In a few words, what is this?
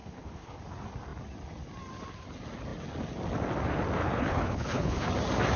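snow tube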